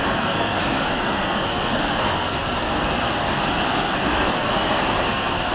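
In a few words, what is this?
waterfall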